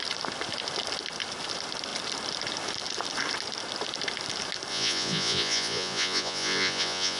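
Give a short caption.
Underwater crackling of a coral reef: a dense, steady patter of tiny clicks, with a few louder ones scattered through it.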